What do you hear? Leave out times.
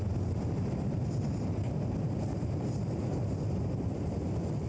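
TVS Metro Plus 110 cc single-cylinder motorcycle engine running steadily under way, mixed with wind rush on the helmet-mounted microphone.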